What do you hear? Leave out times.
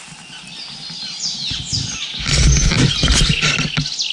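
Small birds chirping in short repeated calls.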